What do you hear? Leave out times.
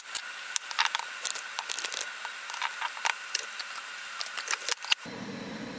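A vegetable peeler scraping the skin off a potato, with only faint occasional clicks over a steady hiss.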